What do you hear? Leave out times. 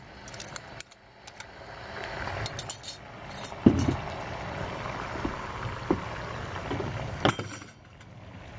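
A spoon clinking against a glass measuring cup as sauce is stirred.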